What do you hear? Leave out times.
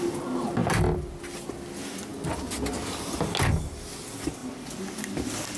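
Plastic storage-compartment lids in a truck's sleeper cab being opened and shut.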